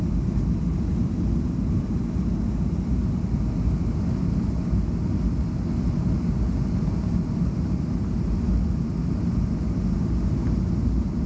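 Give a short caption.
Steady low cabin noise of a Boeing 737-200 in flight on approach with flaps extended: the hum of its Pratt & Whitney JT8D turbofans mixed with airflow, heard from a window seat.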